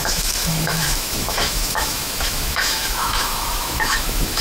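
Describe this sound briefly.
A spatula scrapes and taps fried prawns out of a wok onto a plate.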